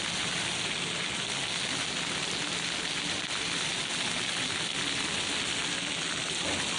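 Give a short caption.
Jets of a plaza fountain splashing steadily into their shallow pool.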